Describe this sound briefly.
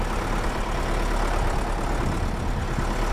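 Deutz Intrac 2003 tractor's diesel engine running steadily at low revs while the tractor drives slowly.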